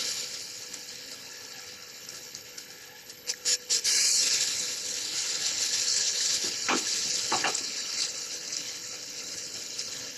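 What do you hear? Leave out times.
Soya seekh kababs on bamboo skewers sizzling in hot shallow oil in a frying pan.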